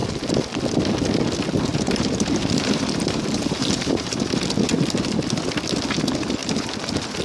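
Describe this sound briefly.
Sacco dog cart rolling over a gravel track behind three running dogs: wheels on gravel and the patter of paws make a steady crackling rush full of small clicks.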